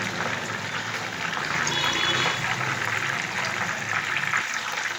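Keema-stuffed bell peppers frying in hot oil in a pan, the oil sizzling and crackling steadily.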